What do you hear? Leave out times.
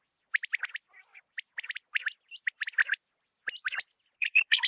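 Common quail calling.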